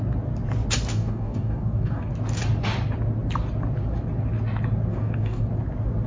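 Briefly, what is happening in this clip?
Close-up chewing and biting of a fried-shell potato taco: scattered soft crunches and mouth clicks.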